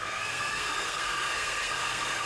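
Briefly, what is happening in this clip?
The xTool D1 Pro 20 W laser module's cooling fan spinning up as the job starts.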